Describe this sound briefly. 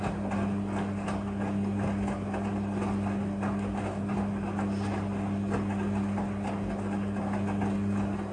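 Front-loading washing machine, a Midea, running one tumbling stroke of its wash cycle: its motor starts up suddenly with a steady low hum while the wet laundry tumbles and sloshes in the drum.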